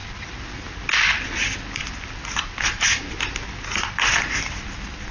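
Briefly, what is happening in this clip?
A deck of cards being shuffled by hand, the cards sliding and slapping against each other in a string of short rustling clicks.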